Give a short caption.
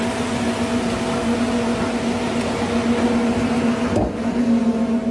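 Rotary drilling rig running steadily: a constant engine hum under the noise of the turning drilling bucket churning mud and water in the borehole.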